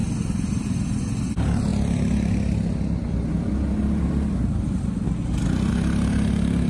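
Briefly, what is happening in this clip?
Small go-kart engines running close by, a loud steady drone.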